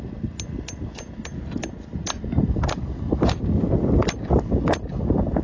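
A farrier's hammer tapping on a steel horseshoe and its nails on a mule's hoof: about ten sharp metallic taps at an uneven pace.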